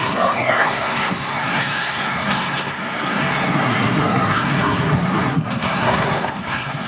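Two-stroke gas engines of 1/5-scale RC race trucks buzzing at high revs, strongest at the start and again at the very end, with a fainter buzz and a noisy wash in between.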